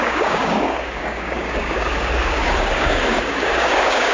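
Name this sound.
ocean waves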